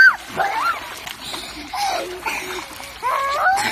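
Young children squealing and crying out in play in a pool, a loud high squeal right at the start, then more gliding cries and a longer wavering one near the end, with some water splashing.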